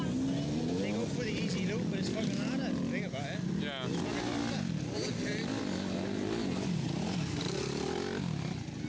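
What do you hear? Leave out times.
Enduro dirt bike engines revving up and down over and over as riders work through a muddy section, the pitch repeatedly rising and falling.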